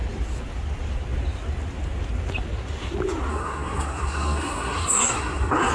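Backyard bird recording played back through a phone speaker: faint bird calls over a low city rumble, with a short high falling note about four and a half seconds in and louder calls near the end.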